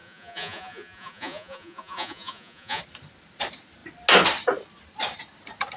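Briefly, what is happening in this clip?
Irregular clicks, taps and knocks from a screwdriver and the plastic and metal housing of a circular saw being handled while it is taken apart.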